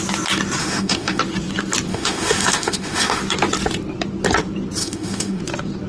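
Plastic deli-meat package crinkling and clicking as it is handled and opened: a quick run of sharp crackles through the first four seconds or so, then fewer and fainter.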